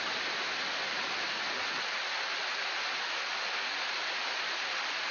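Shallow stream running over stones in a stone-walled channel, a steady rush of water.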